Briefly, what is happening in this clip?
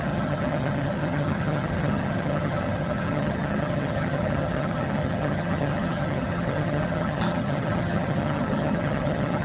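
Train running noise heard inside a passenger car.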